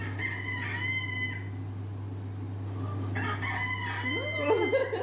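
Rooster crowing twice, played through a TV's speakers: two long calls, the second with a lower wavering sound under its end.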